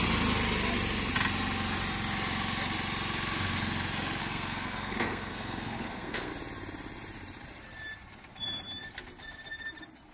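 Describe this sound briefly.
Engine of a CBS 740 walk-behind power tiller running loud as the machine is driven up onto a bullock cart.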